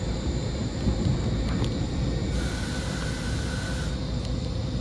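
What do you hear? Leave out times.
Caltrain passenger train running along the track, heard from inside the car: a steady rumble of wheels on rail with a constant hum.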